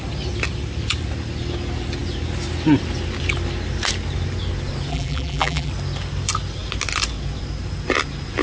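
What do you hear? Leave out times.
A person chewing a mouthful of food.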